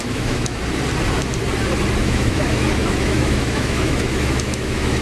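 City bus (Mascarello Gran Via) heard from inside the cabin near the front while driving: a steady engine hum with road and body noise, and a few short rattles.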